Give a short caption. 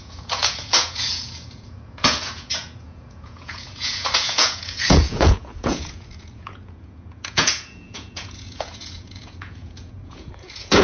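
Pistol-grip airsoft shotgun being fired repeatedly: a series of sharp cracks and clacks at irregular intervals.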